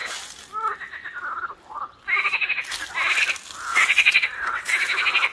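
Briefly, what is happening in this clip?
A chorus of pond frogs calling.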